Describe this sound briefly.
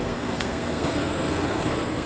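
Steady mechanical hum with an even hiss over it, unchanging in level throughout.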